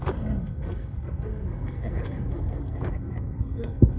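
Wind rumbling on the microphone, with faint distant voices.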